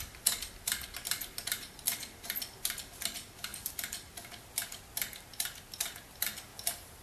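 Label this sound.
bottle jack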